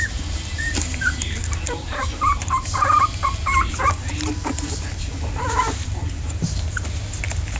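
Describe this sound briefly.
Very young Pomeranian-cross-Yorkie puppies whimpering and squeaking: many short, high-pitched squeaks, often rising in pitch, scattered throughout, with soft clicks and rustles mixed in.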